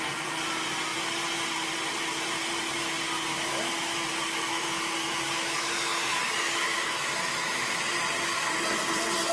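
Countertop blender motor running steadily at speed, blending spinach and coconut water into a green smoothie.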